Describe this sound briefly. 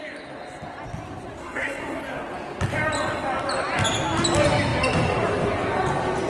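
Gym crowd and players talking over one another in a large echoing hall, with a basketball bouncing on the hardwood court.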